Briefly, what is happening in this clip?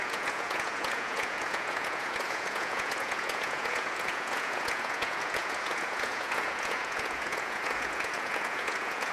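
An audience applauding steadily, many people clapping at once, in a large church.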